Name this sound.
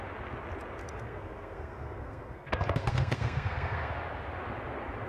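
fireworks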